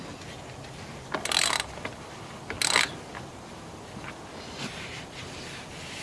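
A new spin-on oil filter being screwed onto an International B414 tractor engine and tightened with a hand tool, with two short scraping bursts about one and a half and two and a half seconds in and a few faint clicks.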